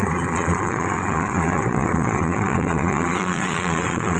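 Wind buffeting the microphone over the engine and road noise of a moving two-wheeler, getting a little louder after about three seconds.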